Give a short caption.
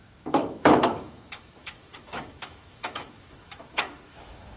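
Metal knocks and clanks from work on a stovepipe at the top of an aluminium ladder against a metal roof.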